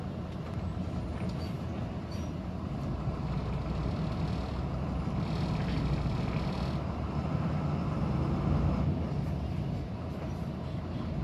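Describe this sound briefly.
Engine and road noise of a moving vehicle heard from on board: a steady low hum.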